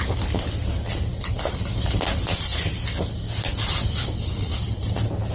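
Irregular sharp pops and crackles from a wood fire with bacon frying in a skillet over it, over a steady low hum.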